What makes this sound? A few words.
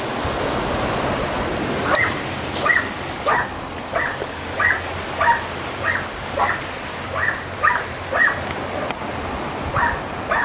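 dog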